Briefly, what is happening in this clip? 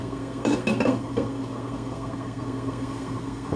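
Cookware and utensils clinking against a pot on the stove.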